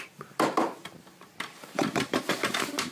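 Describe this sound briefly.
Hard plastic toys being handled and knocked together.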